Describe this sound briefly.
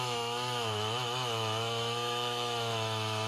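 Stihl 009 36cc two-stroke top-handle chainsaw revving and cutting a log, its engine pitch dipping and rising as the chain bites.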